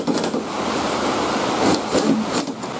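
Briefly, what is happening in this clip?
A steady hiss.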